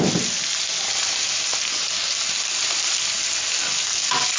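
Vegetables and lo mein noodles sizzling steadily in hot olive oil in a wok. A loud knock comes just after the start and a smaller click near the end.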